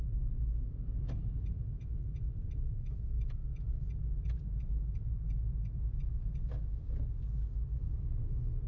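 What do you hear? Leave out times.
Car driving, heard from inside the cabin: a steady low rumble of engine and road noise.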